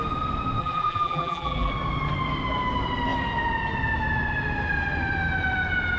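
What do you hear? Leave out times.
Emergency vehicle siren sounding a slow wail over city street traffic.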